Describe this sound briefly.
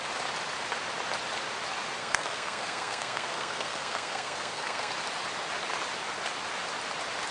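Steady rain falling: an even hiss of rain on a surface, with a few faint drop ticks scattered through it.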